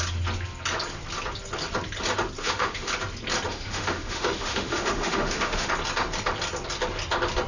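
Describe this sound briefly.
Coolant draining out of a 1971 Ford F100's radiator with a steady splashing trickle, over irregular clicks and clinks of hand tools working the radiator bolts.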